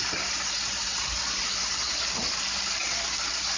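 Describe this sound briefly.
Boneless beef short ribs frying in a skillet, a steady sizzle.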